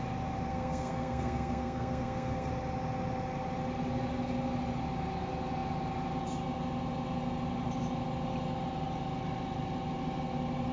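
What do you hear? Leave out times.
Terex truck-mounted crane's diesel engine idling steadily, with a steady whine over the hum.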